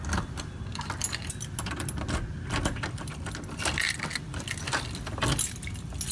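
A bunch of keys jangling on a ring as a key is fitted and turned in a brass doorknob lock: a run of irregular metallic clicks and rattles.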